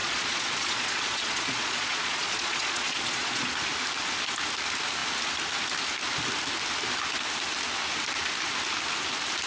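Rain falling: a steady hiss with many small, scattered ticks of drops.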